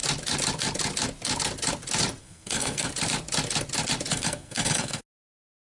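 Typewriter keys clacking in a quick, uneven run of strikes, with a brief pause about two and a half seconds in; the typing stops abruptly near the end.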